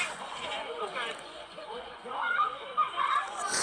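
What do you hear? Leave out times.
High-pitched voices shouting and squealing on the soundtrack of a trampoline-fails video clip.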